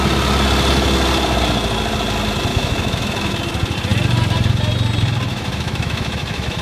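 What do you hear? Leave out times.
Diesel engine of a mobile crane running steadily, with a crowd of people talking around it.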